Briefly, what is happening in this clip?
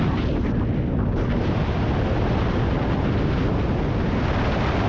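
Enduro dirt-bike engine running steadily under throttle while riding, with heavy wind noise on the microphone.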